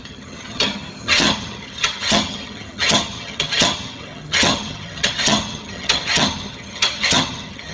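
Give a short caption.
Slide hammer pulling on the seized rear wheel hub of a 2010 BMW 528i xDrive.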